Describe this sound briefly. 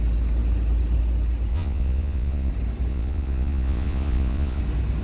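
Steady low rumble of a moving bus heard from inside the cabin: engine and road noise.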